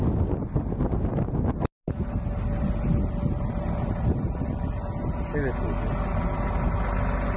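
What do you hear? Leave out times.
Wind rumbling on the microphone over vehicle engine noise at a roadside, with voices in the background.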